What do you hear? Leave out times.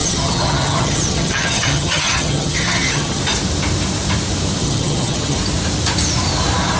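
Automatic hot-forging line cycling.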